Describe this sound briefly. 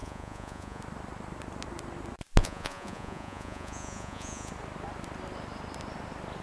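Woodland ambience.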